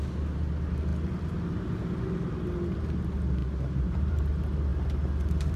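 Off-road vehicle engine running steadily with a low rumble, and a faint whine that rises and dips in pitch now and then.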